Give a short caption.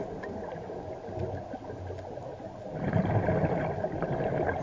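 Scuba diver breathing through a regulator underwater.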